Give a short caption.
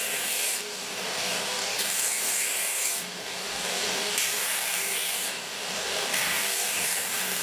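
Belt grinder running with a small metal fitting pressed against the belt at the contact wheel.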